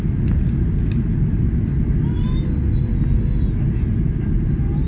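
Airbus A330 cabin noise in flight: a steady low rumble of engines and airflow heard from inside the cabin during the descent before landing.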